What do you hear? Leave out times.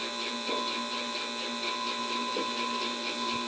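Mini Tesla coil kit running, giving a steady electrical hum made of several constant tones, with a few faint ticks.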